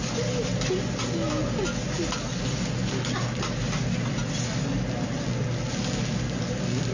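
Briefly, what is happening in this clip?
Food sizzling on a steel teppanyaki griddle while a metal spatula scrapes and taps the flat-top, chopping and turning rice, egg and cabbage.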